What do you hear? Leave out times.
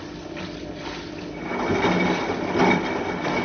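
Washing machine running: a steady mechanical hum of motor and turning drum.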